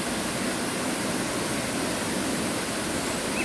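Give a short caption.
Tall waterfall plunging into a rock pool.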